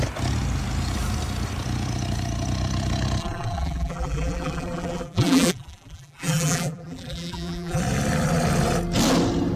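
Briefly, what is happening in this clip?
Bengal tiger roaring and growling over and over: deep rumbling calls broken by short pauses.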